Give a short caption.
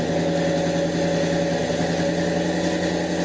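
Ford Mustang GT's 4.6-litre three-valve V8, fitted with aftermarket camshafts, idling steadily on its first start since the cam install.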